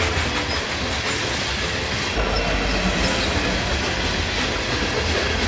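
Battery-powered LEGO DUPLO cargo train running along plastic track and through a switch: its small motor hums steadily while the plastic wheels rattle over the track, the low hum growing stronger about two and a half seconds in.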